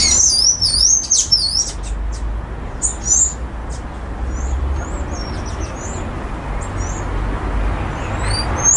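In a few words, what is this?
bird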